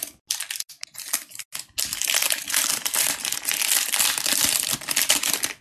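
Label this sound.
card pack wrapper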